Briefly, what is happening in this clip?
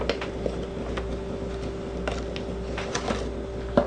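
Flour being scooped with a measuring cup from a paper bag and tipped into a bread machine's metal pan: soft scrapes and rustles with scattered light taps, over a steady low hum.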